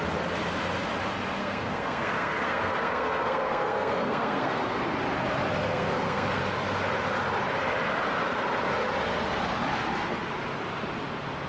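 Rumbling vehicle noise with a steady low hum and a rushing swell that builds from about a second in and eases off near the end.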